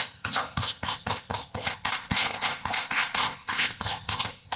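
A spoon scraping and knocking mashed banana out of a glass bowl in quick repeated strokes, about five a second.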